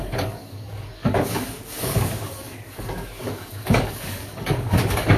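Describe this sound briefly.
Things being handled and moved about on shelves.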